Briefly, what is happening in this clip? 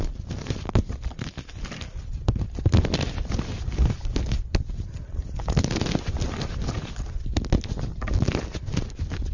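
Hands squeezing and crushing blocks of dyed gym chalk, a dense run of crunching and crackling as the blocks break into crumbs and powder.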